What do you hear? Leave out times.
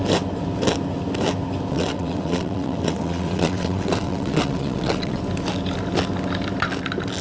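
Close-miked crunching and chewing of crispy pork cracklings (chicharon).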